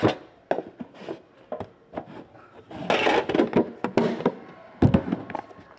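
A metal Immaculate Baseball card box being opened by hand: sharp clacks as the lid is lifted off, then a stretch of rubbing and scraping as the lid and contents are handled, and a dull thump about five seconds in.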